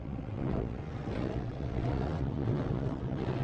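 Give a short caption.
Automatic tunnel car wash spraying water against the car's body and glass, heard from inside the cabin: a steady loud rush with repeated surges over a low rumble of the wash machinery.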